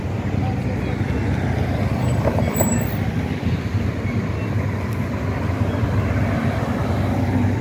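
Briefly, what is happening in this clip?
Street traffic passing: cars going by with a steady low rumble of engines and tyres, with voices of passers-by faintly underneath.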